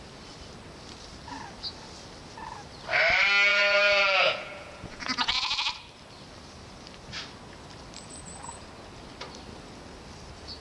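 Sheep bleating: one long, loud baa about three and a half seconds in, followed a second later by a shorter, quavering bleat.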